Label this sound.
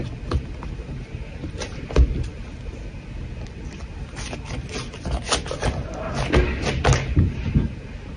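slime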